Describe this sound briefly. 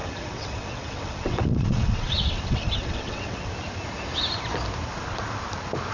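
Handling noise from working a tire plug insertion tool into the tread.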